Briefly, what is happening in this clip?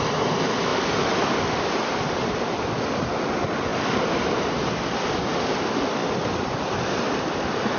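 Small lake waves breaking and washing up a sandy shore among boulders.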